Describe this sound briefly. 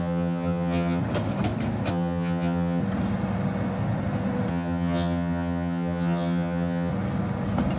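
Hitachi crawler excavator's diesel engine running steadily under working load.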